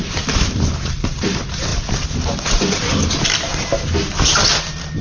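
Plastic and foam packaging wrap rustling and crinkling as it is handled and pulled open, in irregular bursts, loudest about four seconds in.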